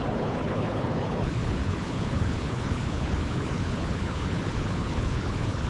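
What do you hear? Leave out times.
Steady rushing of running water.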